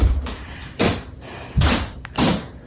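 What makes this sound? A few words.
balloon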